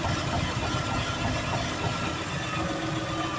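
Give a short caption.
Toyota Sienna minivan engine idling, with a whine that slowly rises and falls in pitch.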